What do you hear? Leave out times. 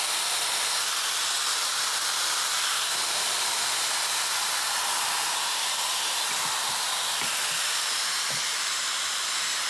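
Corded drill spinning a sanding disc against the steel of a Sager double bit axe head, grinding off rust with a steady hiss.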